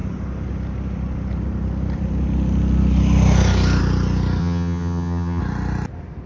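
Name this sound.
road traffic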